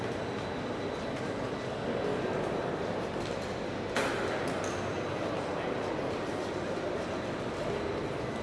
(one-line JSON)
{"title": "C. Cerrito, Montevideo, Departamento de Montevideo, Uruguay - Banco de la Republica Oriental del Uruguay - Montevideo", "date": "2001-10-20 10:00:00", "description": "Siège de la \"Banco de la Republica Oriental del Uruguay\" - Montevideo\nambiance intérieure.", "latitude": "-34.91", "longitude": "-56.21", "altitude": "32", "timezone": "America/Montevideo"}